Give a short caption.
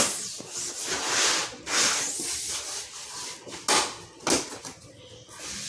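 Plastic rear cover of a Samsung LED TV being fitted back on by hand: a series of sharp plastic clicks and knocks, about half a dozen, with rustling handling noise in between.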